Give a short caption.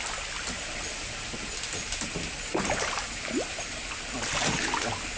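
Water splashing and knocking at the side of a small wooden boat as a landing net is dipped into the water. There are several short splashes.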